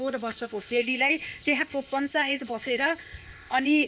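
A woman speaking, over a steady high-pitched drone of insects.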